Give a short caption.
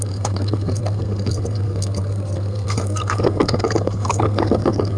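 A spoon scraping and clinking on a stainless steel plate, with chewing, in many short clicks over a steady low hum.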